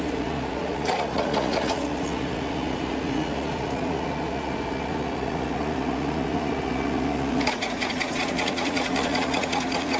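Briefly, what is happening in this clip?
Excavator-mounted hydraulic flail mower head running, its rotor chopping grass and reeds on a ditch bank, over the excavator's engine. A steady, dense mechanical clatter.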